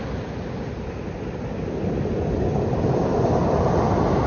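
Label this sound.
surf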